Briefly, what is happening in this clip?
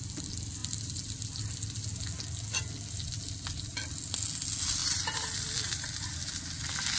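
Chicken breast frying in oil in a cast iron pan over a charcoal fire.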